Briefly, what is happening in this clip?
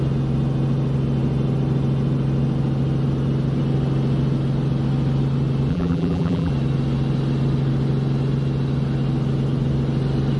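Helicopter's engine and rotors running steadily in flight, heard from inside the cabin as a constant low hum that does not change in pitch or loudness.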